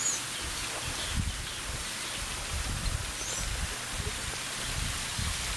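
Steady rush of a small waterfall splashing into a pool, with two short bird chirps, one near the start and one a little past the middle, and some irregular low thumps.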